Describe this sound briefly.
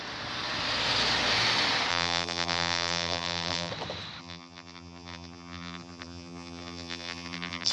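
A car drives past the crossing.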